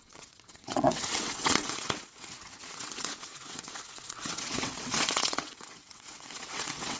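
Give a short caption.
Plastic packaging crinkling as hands rummage through a poly mailer and the plastic-wrapped bags inside it. The rustling comes in irregular bursts with short pauses.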